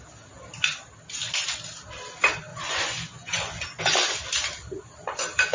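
Irregular metal clinks, knocks and short scrapes of Honda Activa engine parts being handled as the cylinder block (bore) is fitted over the piston, with the timing chain guide pad going down inside.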